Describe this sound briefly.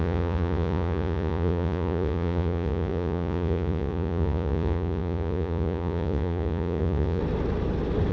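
Steady engine and road noise inside a camper van's cab while driving.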